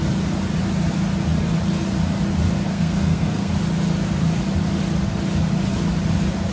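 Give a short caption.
Boat engine running steadily: a constant low hum under an even rushing noise.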